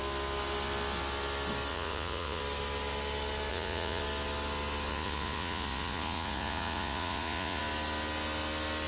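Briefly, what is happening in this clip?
Flashforge Adventurer 5M Pro 3D printer's stepper motors running, a whine of several tones that slowly drift up and down in pitch over a steady low hum.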